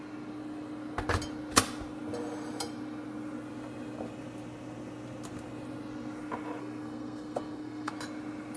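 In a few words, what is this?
air fryer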